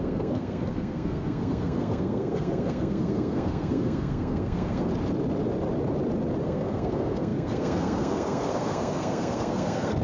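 Wind rushing over the microphone of a moving motorcycle, a steady low rumble, with the motorcycle's running lost in it. A brighter hiss joins in for a couple of seconds near the end.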